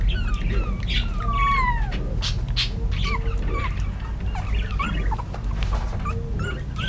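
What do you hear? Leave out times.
Three-week-old Pomeranian puppies squeaking and whimpering in short high calls, several falling in pitch, with bursts of rapid clicking.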